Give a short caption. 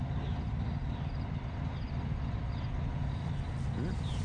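Diesel truck engine idling with a steady, even low rumble.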